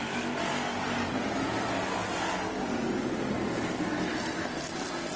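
Many demo-car engines running at once as a pack of old cars races round a speedway oval: a steady, loud, dense mix of engine noise.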